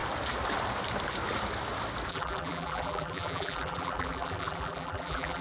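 Swimmers splashing and kicking in an indoor pool: a steady wash of water noise with small splashes.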